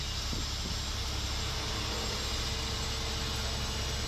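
Heavy tow truck's diesel engine running steadily while its winch drags a sunken pickup up out of the river, with a faint steady whine joining about one and a half seconds in.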